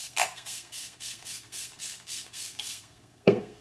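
Fine-mist pump spray bottle of Smashbox Primer Water sprayed in quick repeated pumps, about four short hisses a second for about three seconds. A single louder thump comes about three and a half seconds in.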